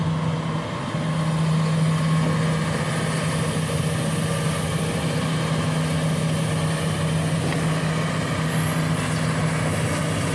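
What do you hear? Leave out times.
Komatsu PC400LC-8 excavator's six-cylinder turbo diesel engine running steadily, with a strong low hum.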